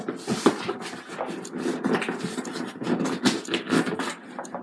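Cardboard shipping box being worked open by hand: an irregular run of scratching, scraping and small tearing clicks as the flaps and their tape are picked at and pulled.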